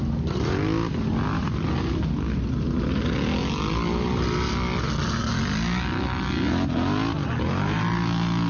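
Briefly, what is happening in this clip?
ATV engine revving up and dropping back again and again, with a steady rushing noise underneath.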